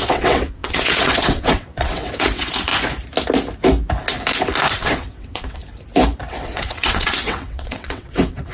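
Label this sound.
slime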